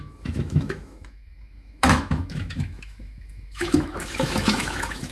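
Water poured out of a plastic blender jug, splashing into a stainless steel sink from about three and a half seconds in, after a single sharp knock about one and a half seconds in.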